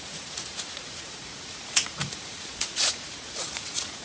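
A one-inch webbing strap being handled and pulled against a tree trunk's bark: faint, with a few short scratchy scrapes in the second half.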